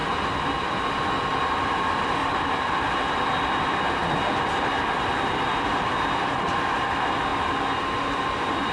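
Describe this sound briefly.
Running sound inside a JR East 209 series 3000-subseries electric train, from motor car MoHa 208-3002 with GTO VVVF inverter control.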